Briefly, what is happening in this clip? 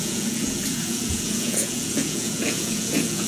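A steady hiss, with a few faint light clicks over it.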